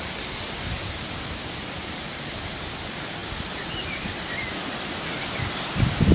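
Outdoor ambience: a steady hiss of wind through trees and bushes, with a few faint bird chirps around the middle. Near the end, wind buffets the microphone with a low rumble.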